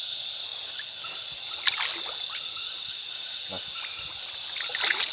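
Steady high-pitched chorus of night insects, with splashing and sloshing of shallow water as a hand reaches into it, sharpest about one and a half seconds in and again near the end.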